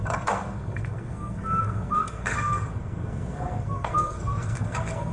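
Clicks and light knocks from a sheet-metal box-type fluorescent light fixture being handled and wired, over a steady low hum. A few short, high chirps come in the middle and again about three and a half seconds in.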